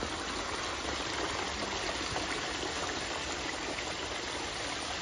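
Steady, even rushing noise with a few faint clicks.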